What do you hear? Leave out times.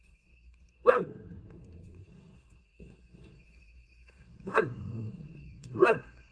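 A dog barking at night.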